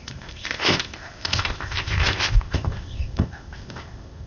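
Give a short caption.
A plastic Ziploc bag crinkling as cut cucumber is put in and the bag is handled.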